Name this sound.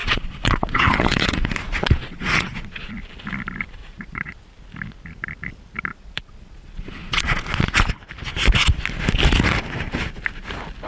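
water splashing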